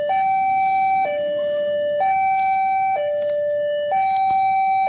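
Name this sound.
level crossing alarm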